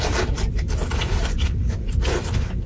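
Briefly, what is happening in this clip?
A fabric backpack being handled and packed: a string of irregular rustles, scrapes and light knocks over a low steady rumble.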